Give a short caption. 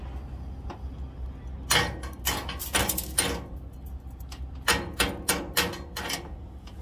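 Chipping hammer knocking slag off a fresh overhead 7018 weld bead on galvanized steel.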